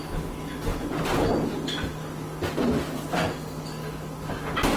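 Refrigerator door opened and things handled inside it: a few light knocks and clunks, then a loud thump near the end as the door is shut.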